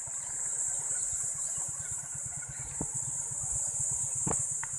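Insects droning steadily at a high pitch, with a couple of faint short clicks in the middle.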